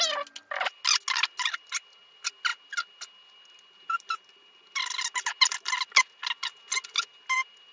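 Fast-forwarded, pitched-up sound of a small Phillips screwdriver taking tiny screws out of a Lenovo ThinkPad T430's screen frame: a quick scatter of high clicks and chirps.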